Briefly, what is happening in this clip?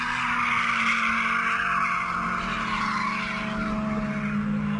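Two drift cars sliding sideways through a corner in a tandem battle.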